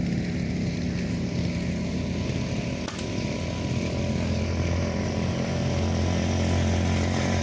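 A small engine running steadily at an even pitch, growing louder over the last few seconds, with one short click about three seconds in.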